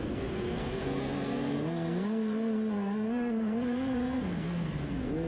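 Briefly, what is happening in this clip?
Onboard sound of a small open-wheel dirt-track race car's engine at racing speed. The engine note climbs on each straight and drops back into each turn, in a repeating lap rhythm, with the engines of nearby cars underneath.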